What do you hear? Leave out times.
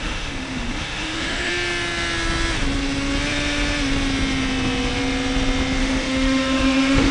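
Yamaha R1 inline-four sportbike engine heard from its own onboard camera at speed on track. Its pitch rises and falls steadily through the corners.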